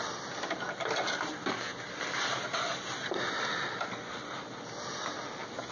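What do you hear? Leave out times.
Scattered clicks and knocks from a Singer Talent sewing machine's levers and handwheel, with fabric rustling, as the fabric is set under the presser foot.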